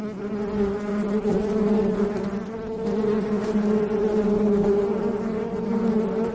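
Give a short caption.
Honeybees buzzing around an opened hive as its frames are lifted out: a steady, pitched hum that swells and fades.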